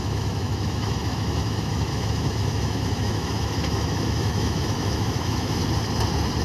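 Combine harvester running steadily as it cuts standing crop, a constant engine drone with a low hum under it.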